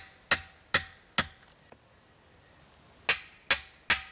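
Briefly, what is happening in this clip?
A hatchet striking a wooden stake, knocking it into place.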